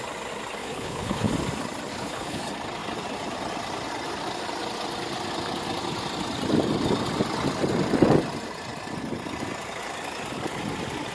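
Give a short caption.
Scania R450 tractor unit's 13-litre inline-six diesel idling steadily, with a few brief louder bumps over it.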